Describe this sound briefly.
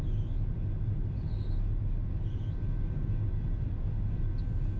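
Claas Lexion combine harvester running steadily while harvesting: a deep engine drone with a steady high whine over it.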